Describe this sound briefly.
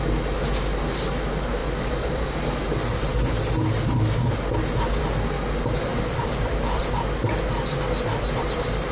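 Pencil sketching on paper: faint scratchy strokes.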